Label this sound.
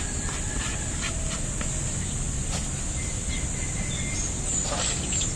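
pouring water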